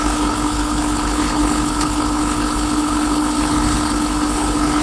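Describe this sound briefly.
Heat-pump compressor of a tumble dryer running after being rewired, a steady electric hum with a fixed pitch.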